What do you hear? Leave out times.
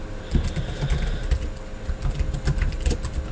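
Typing on a computer keyboard.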